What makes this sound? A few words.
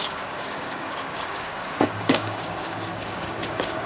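spray can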